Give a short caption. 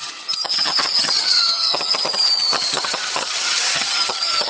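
Aerial fireworks bursting, with a rapid run of cracks and bangs. Two long high whistles, each falling slightly in pitch, come through the crackle.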